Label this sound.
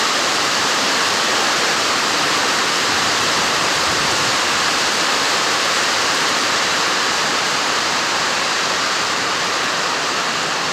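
rain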